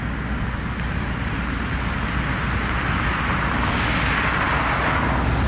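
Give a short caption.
EMD GP9 diesel locomotive approaching with a freight train, its engine rumble growing steadily louder.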